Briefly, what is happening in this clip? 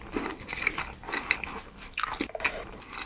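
Close-miked chewing of soft banana cream cake, with many small wet mouth clicks and smacks throughout.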